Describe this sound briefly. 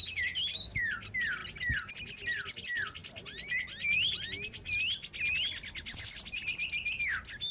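Bird-lure recording of many small songbirds chirping and calling over one another in a noisy chorus, with quick series of falling whistled notes.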